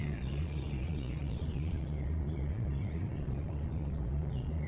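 Birds chirping, a scatter of short falling calls, over a steady low rumble.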